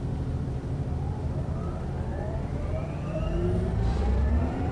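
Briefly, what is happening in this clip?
Inside a 2009 Orion VII NG diesel-electric hybrid bus (Cummins ISB engine, BAE Systems HybriDrive): a steady low drone of the running drivetrain and air conditioning.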